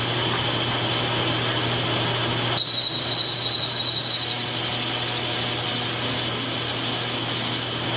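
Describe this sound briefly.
Metal lathe turning a workpiece with a carbide-insert tool under coolant: a steady motor and spindle hum with a high cutting whine.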